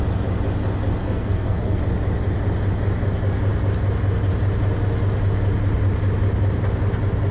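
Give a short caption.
A boat's engine running steadily: a low, even hum with a fast throb.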